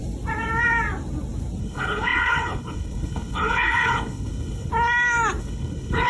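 A cat meowing again and again while carrying a toy ball in its mouth: five drawn-out calls, each rising and then falling in pitch, about one every second and a half, the last the loudest.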